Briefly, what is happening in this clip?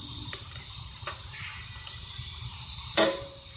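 Steady high chirring of insects.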